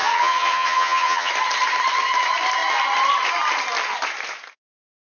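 Audience applauding, with a long high voice call held above the clapping. The sound cuts off sharply near the end.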